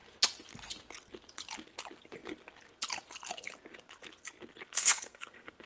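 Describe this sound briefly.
Close-miked eating sounds of a person chewing tilapia fish in pepper soup eaten by hand.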